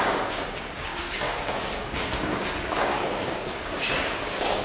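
Eton fives rally: irregular thuds and taps as the hard ball is struck with padded gloves and bounces off the court's walls, mixed with the players' footsteps on the floor, ringing in the walled court.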